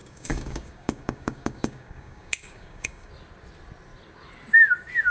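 A quick run of five sharp clicks, then a person whistling: three short swooping notes, the last sliding down in pitch.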